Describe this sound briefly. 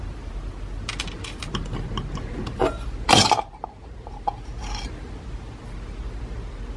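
Small metal and plastic parts of a vintage Moulinex coffee grinder handled and set down on a wooden bench during disassembly.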